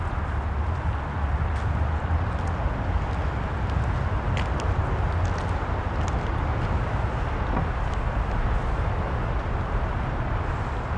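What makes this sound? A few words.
traffic ambience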